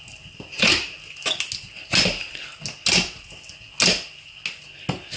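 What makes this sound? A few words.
slime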